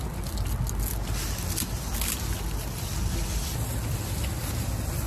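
Steady low background rumble, with a single sharp click about one and a half seconds in.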